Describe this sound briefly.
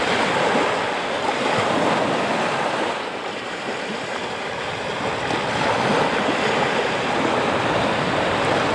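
Small surf washing up over the sand at the water's edge and draining back.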